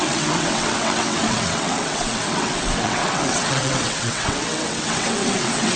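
Pressure washer spraying a car with a steady hiss from the water jet, with the washer's motor running underneath.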